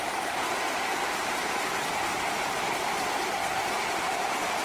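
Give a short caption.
Large horizontal band sawmill running, its thin blade cutting lengthwise through a huge log: a steady, even sawing noise with a constant mid-pitched drone.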